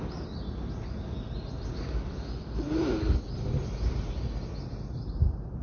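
Outdoor street ambience: a steady low rumble with small birds chirping high and thin. About three seconds in there is a brief, louder rush of noise.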